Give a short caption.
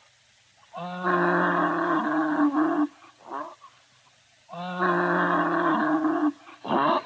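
A series of long, drawn-out cries at a steady pitch.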